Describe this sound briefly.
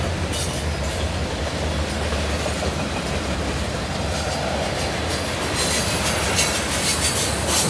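Freight cars of a passing CN freight train rolling by: a steady rumble of steel wheels on the rails, with short high squeals and clicks now and then.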